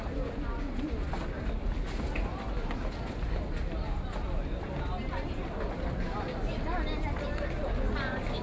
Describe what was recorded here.
from Chiang Kai-shek Memorial Hall Station to Ximen Station, Binaural recordings, Sony PCM D50 + Soundman OKM II